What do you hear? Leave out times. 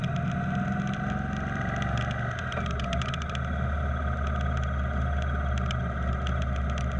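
Motorcycle engine running and wind rushing past while riding along a road.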